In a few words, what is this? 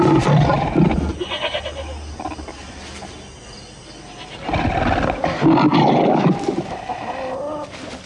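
leopard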